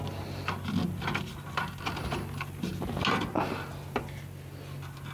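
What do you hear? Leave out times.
Fiat 70-66 tractor's diesel engine idling steadily, heard from the cab, under many irregular sharp clicks and knocks of metal fittings being handled.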